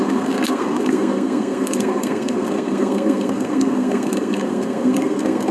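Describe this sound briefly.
A small plastic zip-lock bag of diamond-painting drills is handled and opened, crinkling and rustling with a few sharp crackles.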